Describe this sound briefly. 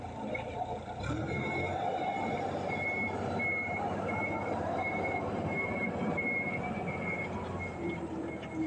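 Caterpillar wheel loader's diesel engine running under load, its pitch rising and falling as it is revved.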